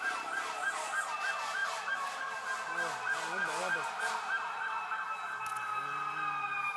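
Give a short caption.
Two emergency vehicle sirens sounding together: one in a fast repeating yelp.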